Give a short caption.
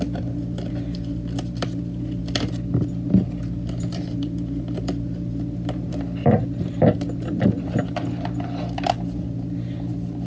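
Small paper hearts handled and pressed onto a spiral notebook's cover.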